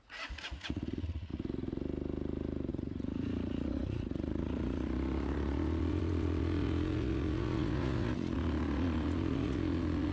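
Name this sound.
motorcycle engine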